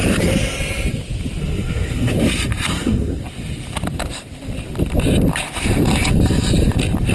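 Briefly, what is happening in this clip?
Uneven low rumble of wind and water around a small boat on open water, picked up by an action camera's microphone, with a few sharp knocks and clicks.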